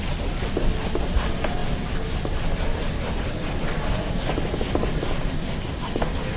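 Hand-held eraser wiping a whiteboard in repeated strokes, a quiet rubbing.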